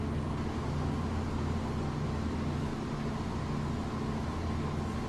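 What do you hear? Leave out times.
Steady mechanical drone of a dairy barn's milking system: the vacuum pump running.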